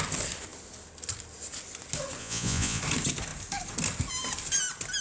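American Bully puppies clambering in a plastic kiddie pool, their claws scratching and clicking on the plastic and the bedding shavings. Near the end a puppy whines in a few high, sliding cries.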